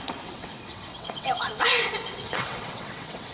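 Short giggles and vocal sounds from girls, with quiet stretches between them and a sharp tap near the end.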